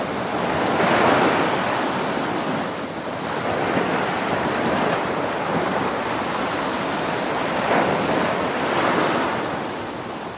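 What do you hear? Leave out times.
Small waves breaking and washing up on a sandy beach.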